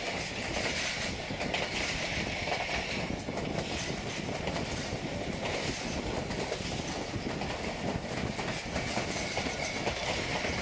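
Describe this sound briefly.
Passenger train running at slow speed, heard from inside the coach: a steady rumble of wheels on rails with irregular clickety-clack over the rail joints.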